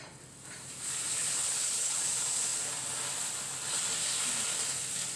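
Hot drippings sizzling in a stainless stovetop smoker pan as a spatula lifts a smoked salmon fillet off the rack, a steady high hiss that starts about half a second in.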